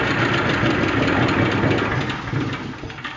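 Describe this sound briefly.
Small single-cylinder diesel engine driving a corn sheller, running loudly and steadily just after being started, with a dense knocking beat.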